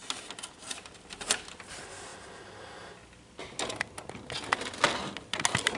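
Light plastic clicks and rattles as the support band is fitted onto its mount on a Brother HL-1110 laser printer's plastic panel, with a quick run of clicks in the last couple of seconds.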